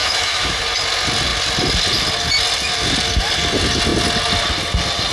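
John Deere 5210 tractor's three-cylinder diesel engine running steadily under load as it pulls a disc harrow through dry soil, heard at a distance. A few short low thumps break in.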